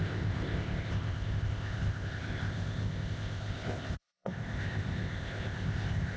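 Steady low rumble with a hiss above it: the simulated engine and airflow background noise of a Boeing 737NG flight simulator cockpit on approach. The sound cuts out completely for a moment about four seconds in.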